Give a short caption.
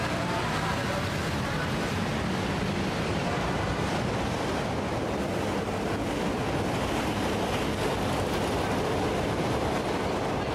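Steady noise of heavy city street traffic: cars, motorcycles and tricycles running and passing on a busy road.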